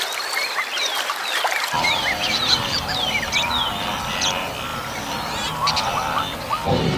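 Wild birds chirping and calling in many short rising and falling notes over a low steady background noise. About six and a half seconds in, the louder, lower sound of the wildebeest herd joins in.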